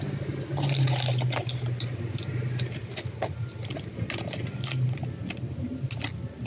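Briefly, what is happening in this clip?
Hard plastic toy construction pieces clicking and clacking as gears and peg axles are pushed onto the frame and fitted together.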